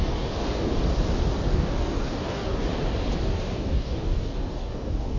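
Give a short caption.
Surf breaking and washing up a pebbly beach, steady throughout, with wind noise on the microphone.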